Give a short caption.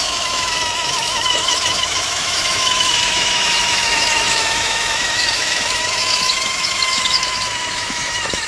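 Traxxas TRX-4 RC trail crawler running on a Deep Terrain Traxx track set, its electric drivetrain giving a steady whine that wavers up and down in pitch with the throttle, over the rattle of the tracks.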